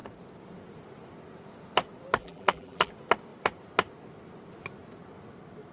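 Seven sharp knocks on stone in quick, even succession, about three a second, during dry-stone wall building, with a fainter knock a second later.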